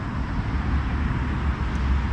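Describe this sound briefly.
Steady rumble of road traffic, a constant low drone with a hiss over it.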